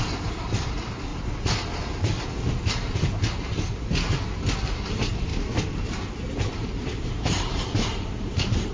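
Wheels of a moving passenger train on a river bridge: a steady low rumble with irregular clicks and knocks as they run over the rail joints, heard close from a coach doorway.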